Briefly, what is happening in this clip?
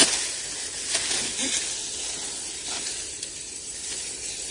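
Dry rustling and crackling.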